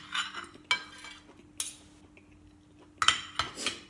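Metal spoon scraping and clinking against a ceramic plate while scooping up food. There is a run of scrapes at the start, one sharp clink a little under two seconds in, and another run of scrapes and clinks near the end.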